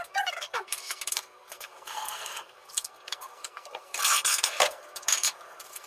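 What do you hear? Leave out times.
Dishes and utensils clinking and clattering on a kitchen countertop.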